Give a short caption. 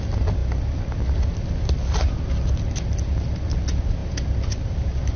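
Scattered faint clicks and crackles of corrugated cardboard as a cat tears at a shredded cardboard scratcher.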